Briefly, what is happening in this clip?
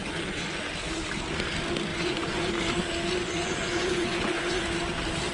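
Wind rushing over the microphone of a bicycle-mounted action camera, with tyres rolling on asphalt, while riding a paved trail.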